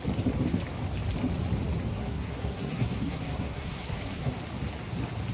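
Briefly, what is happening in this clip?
Heavy rain falling.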